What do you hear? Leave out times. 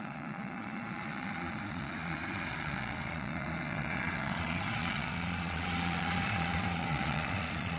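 Engine of a self-propelled boom crop sprayer driving through a field, growing louder as it passes close.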